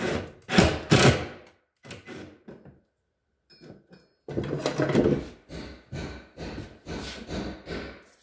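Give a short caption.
Knocking, scraping and rustling of hands, tools and metal hardware working inside a wooden cabinet, in several bouts with short pauses between, while a molly anchor and rear drawer-slide mounting bracket are fitted at the drywall.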